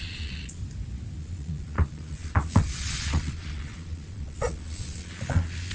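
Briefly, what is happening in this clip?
Spinal joints popping under a person's weight on the back.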